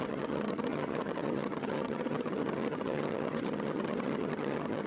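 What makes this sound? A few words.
fireworks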